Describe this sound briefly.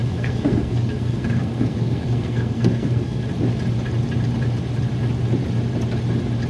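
Rain falling, with scattered drips ticking irregularly, over a steady low hum.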